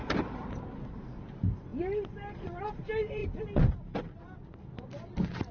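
A single heavy thump about three and a half seconds in, heard from inside a car, with a raised voice outside just before it.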